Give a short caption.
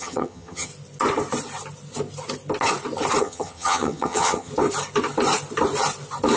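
Wooden spatula scraping and pressing thick rice-flour dough around a nonstick kadai in quick, irregular strokes. The dough is being cooked and worked until it comes away from the pan and no longer sticks.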